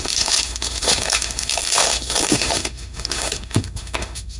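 A trading-card pack wrapper being torn open and crinkled by hand, a quick run of rips and rustles loudest about two seconds in, then quieter handling.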